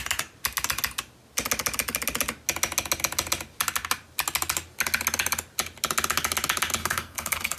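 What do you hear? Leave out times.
Fast typing on a mechanical keyboard with stock Zeal Clickiez switches, an FR4 plate and a clear acrylic case: dense runs of sharp key clicks broken by brief pauses.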